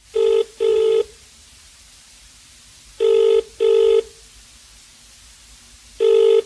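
British-style double-ring telephone ringing tone of a call being placed: three pairs of short rings, about three seconds apart, heard while the call connects.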